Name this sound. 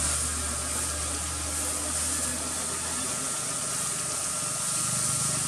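pressure washer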